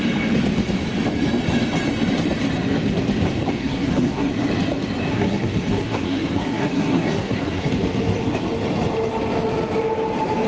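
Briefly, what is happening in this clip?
Passenger train of coaches passing close by at speed, its wheels clattering over the rails.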